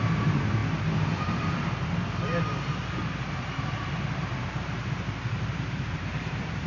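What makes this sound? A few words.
church ambience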